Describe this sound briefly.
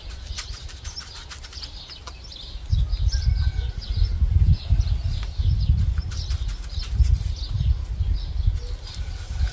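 Wide paintbrush dabbing and pushing lime whitewash into a rough, textured stone window sill, with short scratchy strokes.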